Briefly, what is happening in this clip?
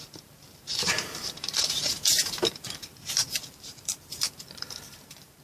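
Scattered small clicks, scrapes and rustles as hands handle coin-cell batteries, their plastic blister packaging and a multimeter's plastic battery compartment and cover.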